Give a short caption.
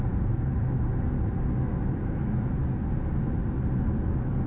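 Steady low rumble of a car cruising at highway speed, heard from inside the cabin: tyre and road noise mixed with engine drone, unchanging throughout.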